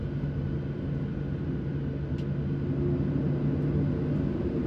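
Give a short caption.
Boeing 737-700's CFM56-7B jet engines heard from inside the cabin, first a steady low hum at taxi power.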